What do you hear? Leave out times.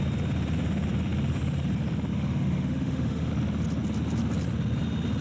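Boeing KC-767 tanker's twin turbofan engines as it lands and rolls out on the runway: a loud, steady, deep rumble.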